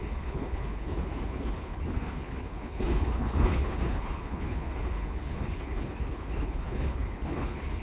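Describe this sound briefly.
A moving passenger train heard from inside the carriage: the steady low rumble of the wheels and running gear on the track.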